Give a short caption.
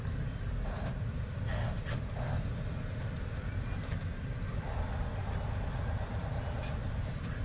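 Semi-truck tractor running without a trailer, heard from inside the cab: a steady low engine and road rumble with scattered short rattles.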